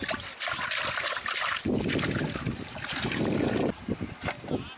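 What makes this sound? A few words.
water splashing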